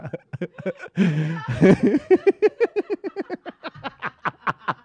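A man laughing hard into a close microphone: a long run of rapid, pitched 'ha' pulses, several a second, that thin out near the end.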